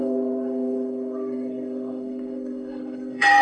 Janeiro de Baixo, Portugal - Sunday's Church Bell
The presented sound footage is the Janeiro de Baixo church bell calling the people to the religious event. The bells are actually played by the priest, no machines. We can carefully hear that the priest is enjoying playing those.
We can also hear the people gathered near the church.